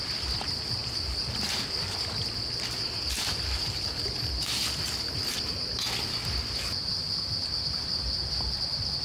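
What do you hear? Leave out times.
Insects buzzing in a steady high-pitched chorus throughout.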